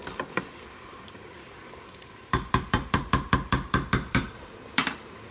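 A wooden spoon rapped against the rim of a stainless-steel soup pot: a quick run of ten sharp knocks, about five a second, then one more knock half a second later. A few lighter clicks of the spoon on the pot come before them.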